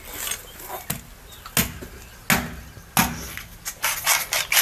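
A heavy curved knife chopping into palmyra palm fruits (nungu): three loud chops a little under a second apart about one and a half seconds in, then a quicker run of lighter cuts near the end as the fruit tops are sliced off.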